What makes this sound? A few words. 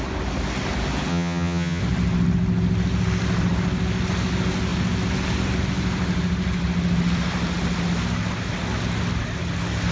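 motorboat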